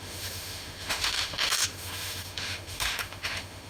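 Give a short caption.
Loose plastic LEGO bricks clicking and clattering as they are sorted through by hand on a tabletop. The clicks come irregularly.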